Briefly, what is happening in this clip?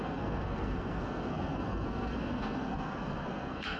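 Roadside ambience on a walking camera's microphone: a steady low rumble.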